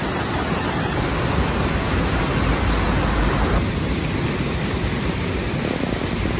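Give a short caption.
Heavy rain pouring steadily on foliage and paved ground: a dense, even hiss of downpour.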